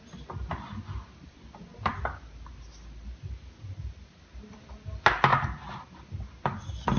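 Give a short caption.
Handling noises from a metal fidget spinner being turned over and fingered in the hand.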